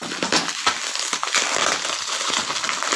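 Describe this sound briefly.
Plastic parcel wrapping and bubble wrap crinkling irregularly as hands unwrap a parcel, with a few short pauses.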